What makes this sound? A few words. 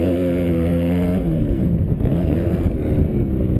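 dirt bike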